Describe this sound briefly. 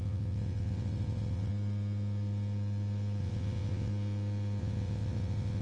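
Fokker 50's turboprop engine and six-bladed propeller droning steadily in the climb, heard from inside the cabin beside the engine: a loud, deep, unchanging hum with a stack of higher overtones.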